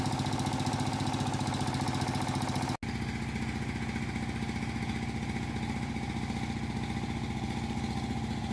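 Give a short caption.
Engine driving a brick-making machine running steadily with a constant mechanical hum.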